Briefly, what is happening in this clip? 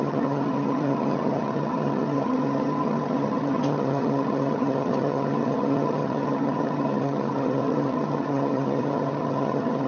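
Steady drone of a Beechcraft King Air B200's twin Pratt & Whitney PT6A turboprop engines and propellers, heard inside the cockpit in flight. Several steady tones sit over an even rushing noise, and the lowest tone throbs quickly.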